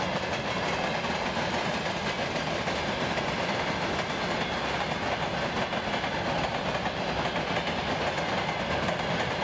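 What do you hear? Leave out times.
Freight train of open-top gondola wagons rumbling past at close range: a loud, steady noise of the wagons' wheels running over the rails.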